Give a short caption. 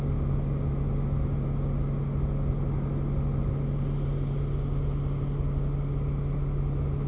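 Ride inside a moving bus: a steady low engine drone with a constant hum, over road noise.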